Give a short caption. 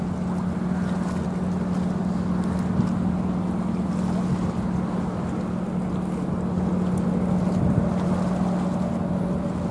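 Ship's engine running with a steady low drone, under a wash of wind and rushing water.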